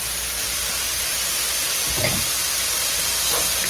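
Chopped bell peppers, onions and garlic sizzling steadily in oil in a cast-iron skillet, with a few light knocks of the wooden spoon stirring them, about two seconds in and near the end.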